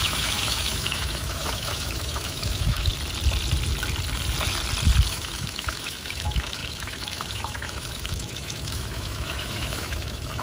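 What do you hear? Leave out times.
Chicken legs deep-frying in hot oil in a cast iron skillet.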